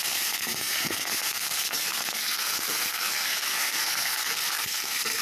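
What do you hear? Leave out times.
Chicken feet deep-frying in hot mustard oil: a steady, dense sizzle with scattered pops and crackles, starting loud as they go into the oil.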